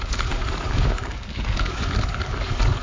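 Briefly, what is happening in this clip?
Mountain bike rolling along a stony gravel track: tyres crunching and the bike rattling over loose rocks, under heavy wind buffeting on the camera's microphone.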